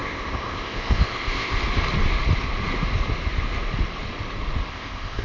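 Surf and water rushing around a camera at the sea's surface, with wind buffeting the microphone in irregular low gusts.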